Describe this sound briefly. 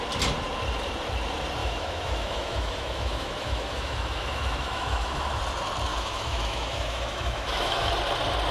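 A long large-scale garden railway train running along the track: an electric motor whine with wheels rumbling on the rails, swelling as the train comes close and passes.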